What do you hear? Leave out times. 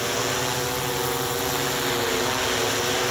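Yuneec Q500 quadcopter's electric motors and propellers whirring overhead, the pitch wavering slightly as the motors adjust. It gets steadily louder as the drone comes closer.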